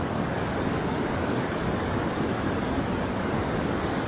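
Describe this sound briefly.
Steady roar of rushing water, an even noise that does not change.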